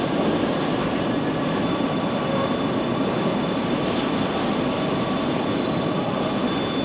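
Steady factory-hall machinery noise, an even rumbling hiss with a faint constant high whine through it.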